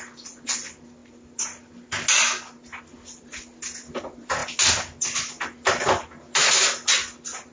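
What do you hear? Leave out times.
Irregular clicks, knocks and short scrapes of plastic and metal parts being handled inside an open top-load washing machine cabinet during a suspension rod repair.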